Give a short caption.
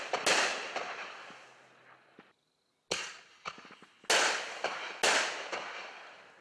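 Double-break peanut shell aerial fireworks going off one shell after another.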